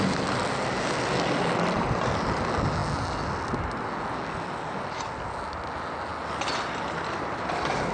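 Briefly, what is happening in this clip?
Inline skate wheels rolling over rough asphalt and up a quarter pipe.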